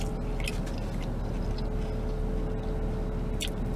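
Steady low hum inside a car cabin with a faint steady tone through it, and a few soft clicks and smacks of someone eating.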